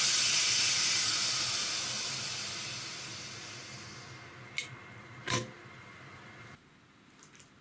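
Steam hissing out of a pressure cooker's vent, fading over several seconds as the pressure drops, followed by two sharp clicks.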